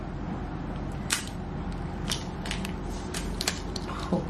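Scattered light clicks and crackles of clear plastic packaging being handled and pulled off a new Apple Pencil, over a steady low hum.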